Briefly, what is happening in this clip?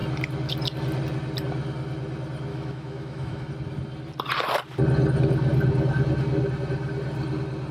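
Vehicle engine idling with a steady hum.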